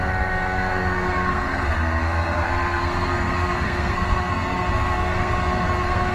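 Kawasaki Ninja 400 parallel-twin engine running at high revs through a long corner, heard from onboard the bike, with a brief dip in pitch about one and a half seconds in before the note holds steady again; wind noise underneath.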